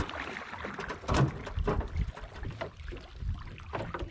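Irregular knocks and rustling as a fishing net with its floats is fed over the side of a small wooden boat, with one louder knock about a second in.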